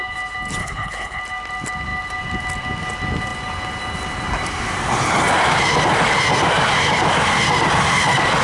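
Level-crossing warning bells ringing steadily. About four and a half seconds in, an NS Sprinter Lighttrain (SLT) electric multiple unit passes close by, and the rush of its wheels on the rails drowns out the bells. The train noise drops away near the end.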